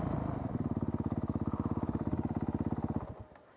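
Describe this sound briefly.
Honda CRF450RX's single-cylinder four-stroke engine revving up and down under load on a rocky dirt climb, with a few sharp knocks.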